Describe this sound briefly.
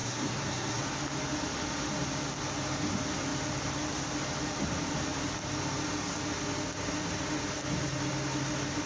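Steady din of textile mill machinery.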